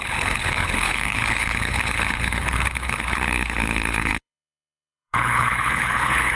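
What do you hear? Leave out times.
Quad bike engine running at riding speed, heard from the bike itself.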